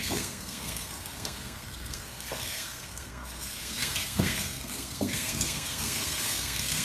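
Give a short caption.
Shower water spraying onto a dog's wet coat and the stall floor as it is rinsed.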